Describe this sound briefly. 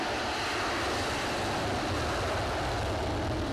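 F-16 fighter jet engine running on the ground.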